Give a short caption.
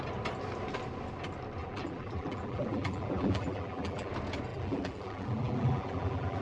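Diesel semi-truck engine running at low speed, heard from inside the cab as a steady rumble.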